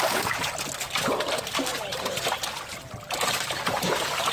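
Live kalbaush carp thrashing in the water in the bottom of a wooden boat, with irregular splashes and slaps, loudest at the start.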